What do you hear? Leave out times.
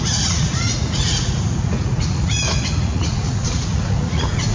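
Birds calling and chirping.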